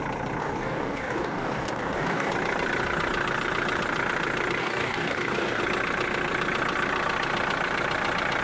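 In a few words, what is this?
car engine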